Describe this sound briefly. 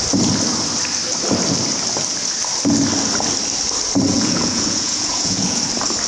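Water splashing and dripping from a paddled boat on an underground river.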